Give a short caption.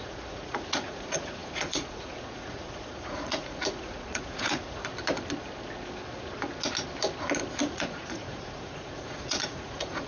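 Irregular sharp metal clicks and taps, some in quick clusters, as a screwdriver and pliers work against a ball screw's metal motor mount and the nut being turned round on it a little at a time.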